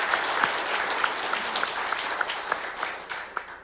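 Audience applauding in a large hall, a dense patter of clapping that fades out near the end.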